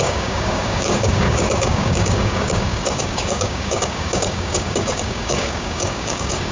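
A fine 40-gauge felting needle jabbing repeatedly into wool, each stab a short soft crunching click, coming a few half a second in irregular runs, as a small ball of black wool is felted down to form an eye.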